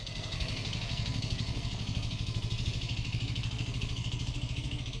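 An engine running steadily at idle with a fast, even pulsing beat. It fades in at the start.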